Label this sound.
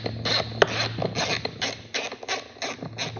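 screwdriver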